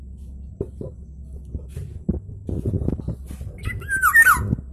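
Black-naped oriole giving a loud, harsh call about four seconds in, with two quick falling notes. Soft low thumps come before it.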